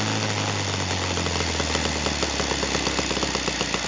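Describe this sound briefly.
OS FT-120 Gemini four-stroke flat-twin model aircraft engine turning a propeller on a test bench.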